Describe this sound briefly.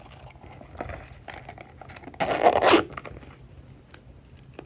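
Hands handling plastic slime containers and their contents: a run of crinkles, scrapes and clicks, with four louder rustling bursts spread through, as containers are opened and slime and small sprinkles are tipped into a glass dish.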